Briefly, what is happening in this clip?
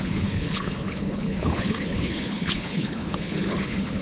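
Wooden rowboat being rowed with a pair of oars.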